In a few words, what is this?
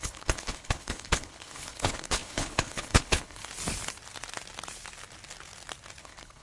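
tarp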